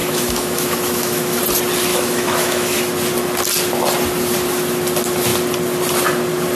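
Blue nitrile gloves being pulled on and adjusted: faint rustling with a couple of soft snaps, about one and a half and three and a half seconds in. A steady hum runs underneath.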